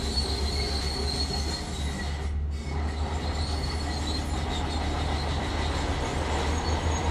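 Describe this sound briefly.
Crawler bulldozer working, its diesel engine a deep steady rumble under a high metallic squeal and clatter from the steel tracks.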